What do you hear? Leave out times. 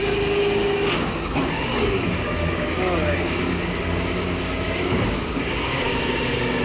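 Tow truck engine running with its hydraulic wheel-lift working.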